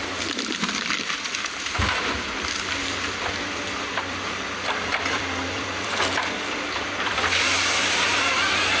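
Tracked forestry harvester's diesel engine running steadily while its harvester head handles a log, with wood cracking and snapping throughout and a heavy thud about two seconds in. The machine gets louder for the last two seconds.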